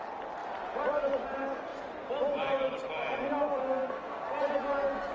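A man's voice speaking, not picked up as commentary, over a steady background of stadium crowd noise.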